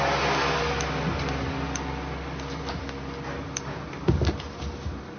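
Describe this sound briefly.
A cat playing with an LED light spot on a woven carpet, with the light toy handled alongside.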